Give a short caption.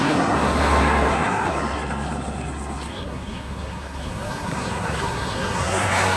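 A low engine hum, steady through most of the first two-thirds, under a broad rushing noise that swells and fades several times.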